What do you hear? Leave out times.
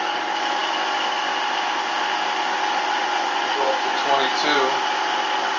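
Homemade dual opposing-rotor permanent-magnet motor running at about 3,000 rpm: a steady hum with several constant tones that does not change in pitch.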